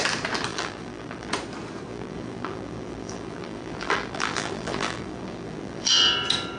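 Plastic seasoning bag rustling and small clicks of a measuring spoon at work, then near the end one sharp clank with a short ring as the spoon knocks against the stainless steel mixing bowl.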